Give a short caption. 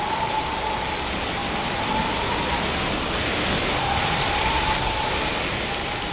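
Steady rain and storm noise.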